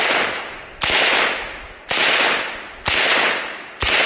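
Calico M950 9mm pistol firing five single shots about a second apart, each shot trailing off in a long echo.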